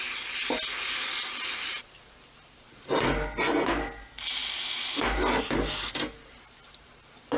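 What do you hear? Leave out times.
Stiff brush scrubbing an aluminium two-stroke engine case half in quick rubbing strokes, with long steady hisses of aerosol degreaser being sprayed onto it in between, cleaning oil and grime out of a crack before it is welded.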